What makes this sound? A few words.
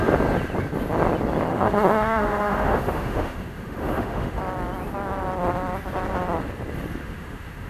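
RC airplane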